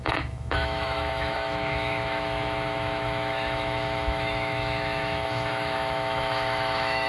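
A sharp pop as the signal-tracer probe makes contact at the grid of the 12SA7 converter tube, then the signal tracer's speaker gives a steady hum with hiss: the input signal picked up at that grid.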